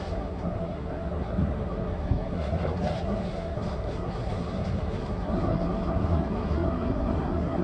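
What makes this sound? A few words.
train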